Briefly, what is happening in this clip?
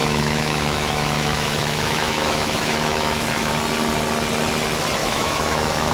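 Diesel tractor engines of an Eicher 557 and a New Holland 3630 running flat out under heavy pulling load in a tractor tug-of-war, a loud, steady drone with the front wheels lifting off the ground.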